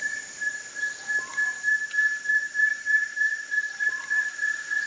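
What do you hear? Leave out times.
Scaly-breasted partridge singing.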